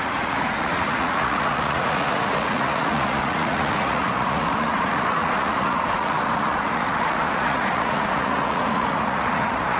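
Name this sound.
jet engine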